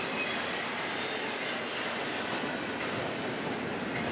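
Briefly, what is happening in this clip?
Double-stack intermodal container cars rolling past: the steady, loud noise of steel wheels on rail.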